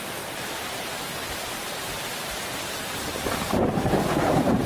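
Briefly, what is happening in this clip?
Thunderstorm.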